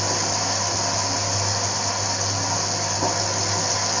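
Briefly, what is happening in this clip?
Steady sizzling hiss of spice paste frying in oil in a pan as pieces of okra are dropped in by hand, over a steady low hum.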